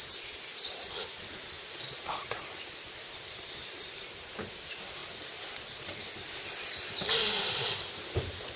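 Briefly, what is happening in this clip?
Birds chirping in short bursts against forest background noise, with a few thin steady whistles.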